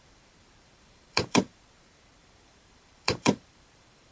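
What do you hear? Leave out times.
Computer mouse button clicking as spline points are placed one after another.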